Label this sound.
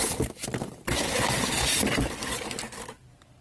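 packing peanuts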